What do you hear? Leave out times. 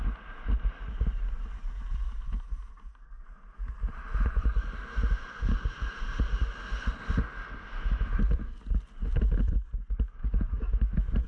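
Wind buffeting the microphone of a helmet-mounted camera on a fast ski descent: a loud, gusting low rumble.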